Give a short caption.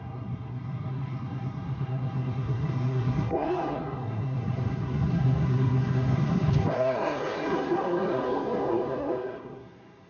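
Air horn of an approaching CSX freight train led by GE ES40DC diesel locomotives, sounding for a grade crossing.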